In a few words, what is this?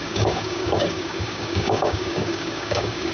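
potato cutting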